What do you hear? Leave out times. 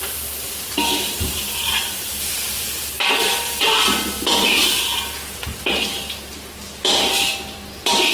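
Fried salted fish sizzling steadily in an aluminium wok.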